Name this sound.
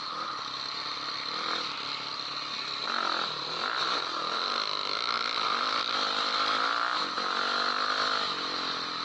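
motorcycle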